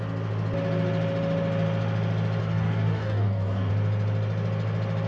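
An older backhoe's diesel engine running steadily as the machine is put in gear and moves off, heard from inside the cab: a constant low drone with a thin whine over it.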